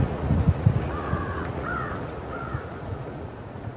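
A bird gives three short calls, a little over a second apart, over a low outdoor rumble with a few low thumps in the first second. Everything fades out toward the end.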